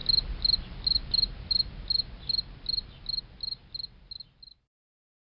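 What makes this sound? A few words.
cricket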